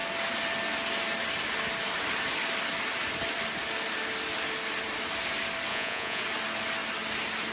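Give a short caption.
Hydraulic horizontal baling press running.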